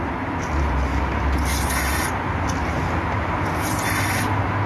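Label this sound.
car engine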